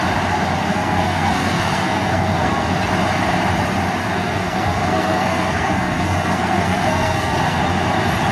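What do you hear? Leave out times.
Diesel engine of heavy earthmoving machinery running steadily at work.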